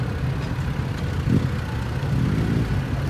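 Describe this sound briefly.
Vehicles in a slow convoy driving past, their engines running steadily.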